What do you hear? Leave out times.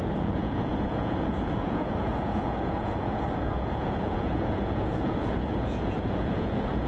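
Cabin noise of an E5 series Shinkansen under way: a steady rumble and hiss from the running gear and the air around the car body, even throughout.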